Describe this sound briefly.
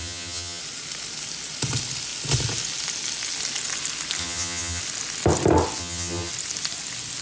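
Sliced bell peppers and onions sizzling in oil in a nonstick pan, with the scrapes and clicks of a metal slotted spatula stirring them.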